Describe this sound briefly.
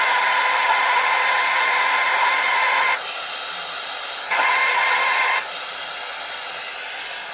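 Gas soldering torch burning with a steady hiss as it heats the brass buttplate to flow soft solder onto the hook.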